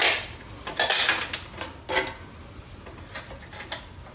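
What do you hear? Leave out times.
Metal clicks and clinks of a carbide table saw blade being fitted back onto the saw's arbor by hand.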